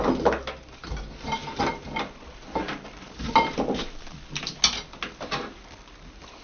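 Chunks of raw potato tipped from a plastic colander onto a ceramic plate: a cluster of knocks and clatters at the start, then scattered single taps as the colander is shaken and the pieces are handled.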